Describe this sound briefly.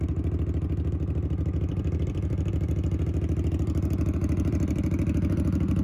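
Harley-Davidson Sportster S's 1250 cc liquid-cooled V-twin idling steadily through an aftermarket muffler.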